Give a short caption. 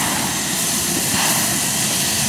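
NZR AB-class steam locomotive working slowly along the line: soft exhaust chuffs over a steady hiss of steam, the beats coming closer together as it gathers speed.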